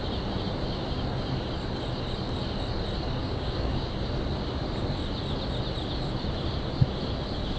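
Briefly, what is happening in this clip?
Night insects such as crickets trilling steadily in a high, even band.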